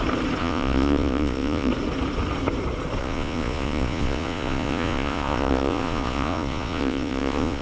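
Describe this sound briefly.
Mountain bike riding noise: wind rushing over the microphone with a steady low rumble, and a hum from the knobby tyres rolling on the trail that swells and fades.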